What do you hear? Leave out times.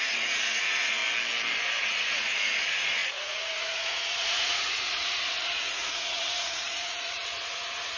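Corded angle grinder with a cut-off wheel cutting into a steel safe's top: a harsh, steady grinding hiss.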